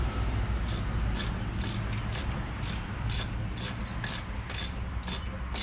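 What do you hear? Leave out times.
Hand ratchet wrench clicking steadily as it turns a bolt to mount an oil catch can bracket.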